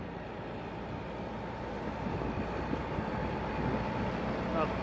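Distant AH-64 Apache attack helicopter flying by: a steady rotor and turbine drone mixed with wind noise, slowly growing louder.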